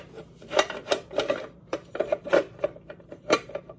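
Metal cake-pop baking plate clicking and clacking against the housing of a Babycakes cake pop maker as it is pressed and turned by hand, still searching for the notch that seats it. About a dozen irregular sharp clicks.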